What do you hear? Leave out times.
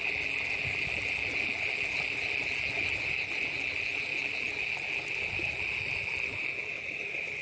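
Water trickling through a flooded grassy field, under a steady high-pitched shrill trill that pulses rapidly and is the loudest sound throughout.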